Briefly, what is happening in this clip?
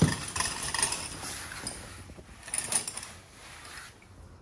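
Curtains being drawn open, their runners rattling along the ceiling track in two long pulls.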